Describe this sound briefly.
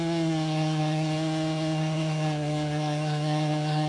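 Two-stroke chainsaw held at full throttle while cutting through a log, its pitch steady.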